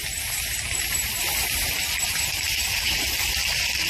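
Outdoor background ambience: a steady, even hiss with a low rumble underneath and no distinct events.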